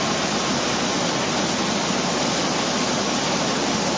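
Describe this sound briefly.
Cobblestone pouring and sliding from the pile onto a running conveyor belt as a barge is unloaded: a steady rushing rattle of stones that does not let up, over a faint machinery hum.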